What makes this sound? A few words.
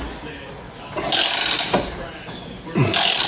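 ratchet wrench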